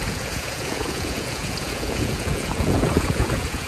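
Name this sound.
water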